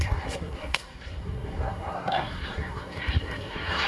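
A softball bat striking a pitched ball with a single sharp crack about a second in, followed by high-pitched shouts and cheers from players and spectators.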